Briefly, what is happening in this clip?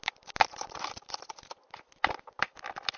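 Hands working on an old 3.5-inch floppy disk drive's mechanism while cleaning it: scattered light clicks and rustles.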